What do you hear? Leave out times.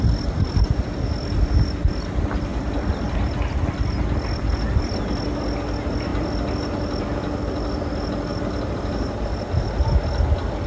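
A fishing rod being cast.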